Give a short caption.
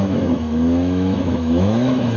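Tata Indigo Manza's engine revved from idle.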